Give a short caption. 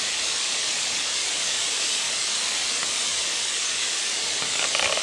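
Steady even hiss of outdoor background noise.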